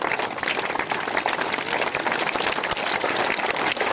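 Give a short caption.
A large crowd of schoolchildren clapping steadily and continuously, a dense patter of many hands.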